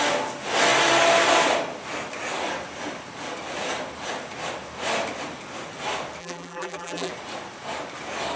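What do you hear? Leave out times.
Six-legged motion platform running.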